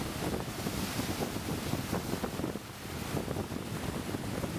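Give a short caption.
Rough sea surf breaking and washing against a jetty of large stone blocks: a continuous churning rush of water. Wind rumbles on the microphone.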